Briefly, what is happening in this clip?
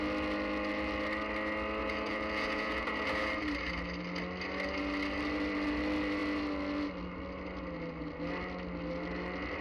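Speedway race car's engine heard loud from inside the roll-caged cabin, running hard under load.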